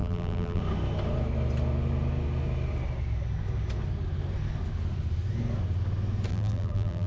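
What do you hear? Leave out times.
Side-by-side UTV engine running steadily at low speed while the machine climbs a steep dirt trail, its pitch rising and falling a little with the throttle. There are a few brief clicks along the way.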